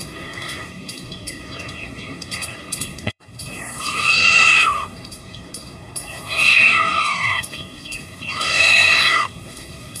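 Young spotted tabby cat giving three long, drawn-out meows, each about a second, while squared up to a dog.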